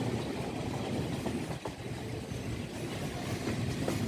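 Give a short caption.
Moving passenger train heard from an open carriage window: steady rumble and wheel clatter on the rails.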